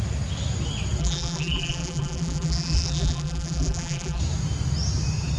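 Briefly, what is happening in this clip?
Outdoor ambience: a steady high insect drone with many short high chirps scattered throughout, over a low steady rumble.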